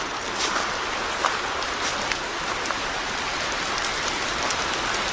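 Steady rush of a creek flowing over rocks, with faint scattered crunching footsteps on the snow-dusted forest floor.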